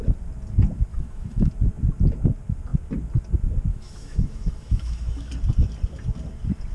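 Irregular low thumping of small waves slapping a boat's hull, with wind buffeting the microphone; a louder thud near the end.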